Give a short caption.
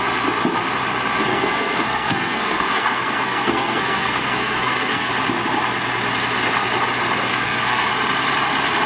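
Heavy diesel engine of an earthmoving machine running steadily.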